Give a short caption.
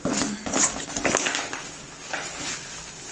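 Sports bag being handled and turned over close to the microphone: fabric rustling with a series of irregular soft knocks and scrapes.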